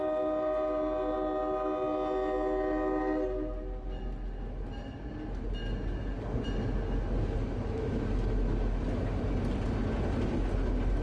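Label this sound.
train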